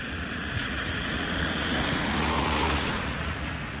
Soundscapes > Urban
car driving by
car, traffic, vehicle